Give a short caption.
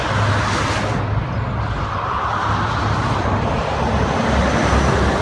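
Convoy of historic Scania trucks driving past below, their diesel engines rumbling, over steady motorway traffic noise.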